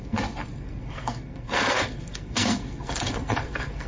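Cardboard trading-card packaging being handled: scattered light taps and clicks, with a short rustle of cardboard sliding about two seconds in.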